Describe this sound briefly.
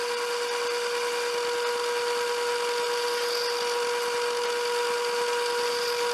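Drill press motor running steadily while a 5/64-inch bit drills a row of small holes in a board. It makes a constant high hum with a thin whine above it.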